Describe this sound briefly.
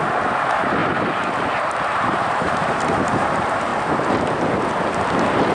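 Strong gusty wind blowing over the camera microphone.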